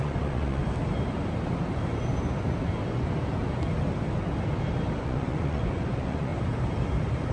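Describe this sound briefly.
Steady airport terminal background noise: an even low-pitched din with no distinct events.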